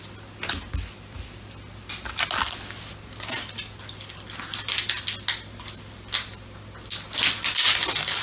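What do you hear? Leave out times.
Foil trading-card booster pack wrapper being crinkled and torn open by hand.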